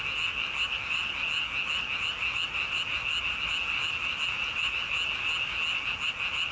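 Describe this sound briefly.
A chorus of many frogs calling together, a dense, steady, rapidly pulsing high-pitched trill with no breaks.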